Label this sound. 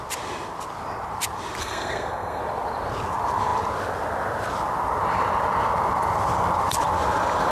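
golf club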